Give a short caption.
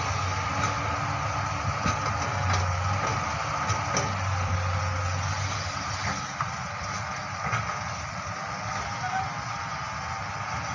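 Hydraulic crawler excavator's diesel engine running steadily as it digs and swings loads of soil into a dump truck.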